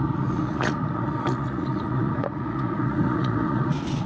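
A steady mechanical hum, with three short sharp clicks: about a second in, at a second and a half, and near two and a half seconds.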